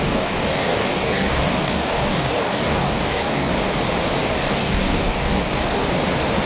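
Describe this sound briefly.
Steady rush and splash of water driving an undershot Corten-steel waterwheel as it turns.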